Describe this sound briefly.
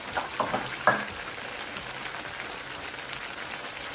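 Thick fermented-fish mixture simmering in an aluminium wok with a steady bubbling hiss. A handful of sharp knocks and clinks sound as chopped vegetables are tipped in from a small bowl.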